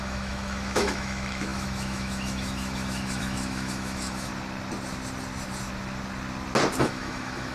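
Arc welder humming steadily, with a light knock about a second in and a loud sharp crack near the end, followed by a smaller one.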